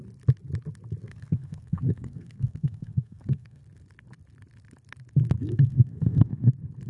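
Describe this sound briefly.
Muffled underwater rumbling and sloshing of water around a submerged camera, with scattered sharp clicks and knocks.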